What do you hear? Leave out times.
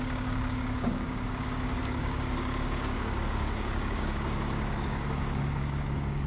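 The diesel engine of a 2003 Western Star quad-axle dump truck idling steadily.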